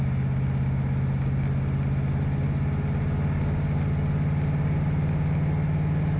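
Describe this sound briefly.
5.2 Magnum V8 accelerating under way, its pitch rising.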